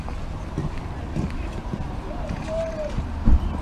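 Footsteps on a pavement over a steady low street rumble, with one much louder knock about three and a half seconds in.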